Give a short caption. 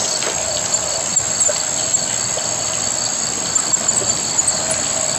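Insects chirping in a steady high trill, with a faster pulsing chirp running alongside it. A few short, sharp sounds stand out.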